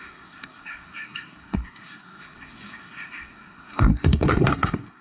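Wooden toy axe striking a magnetic two-piece wooden toy log: a sharp knock, then the wooden halves clatter down in a quick run of knocks for about a second. Birds chirp faintly before it, and a single dull knock comes about two seconds in.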